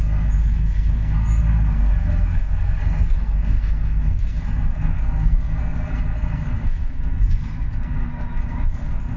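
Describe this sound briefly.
Volvo B9TL double-decker bus heard from the upper deck while under way: the 9.4-litre six-cylinder diesel makes a loud, steady low rumble. Short clicks and rattles from the body and fittings sound through it.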